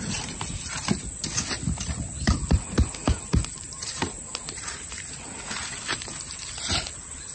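Charred wooden logs knocking against each other as they are dragged off a smouldering fire: a quick run of about five sharp knocks about two seconds in, with lighter taps and scrapes around them.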